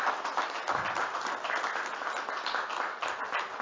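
A small group applauding: many hands clapping steadily and densely.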